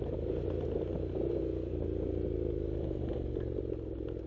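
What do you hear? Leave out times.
Honda NC700 motorcycle's parallel-twin engine running quietly.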